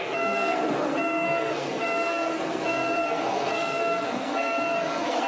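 Reversing-alarm beeper from an RC model vehicle's sound module, sounding seven evenly spaced beeps a little under a second apart.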